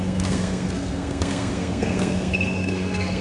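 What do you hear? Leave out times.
Badminton rackets striking shuttlecocks in rallies on several courts, a string of sharp cracks, with sneakers squeaking briefly on the court floor. A steady low electrical hum runs underneath.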